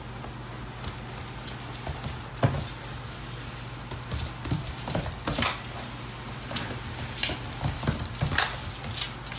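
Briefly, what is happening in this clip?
A pit bull puppy's claws clicking and scrabbling on a laminate plank floor as it scampers and pounces, mixed with a flat mop pad sliding over the floor.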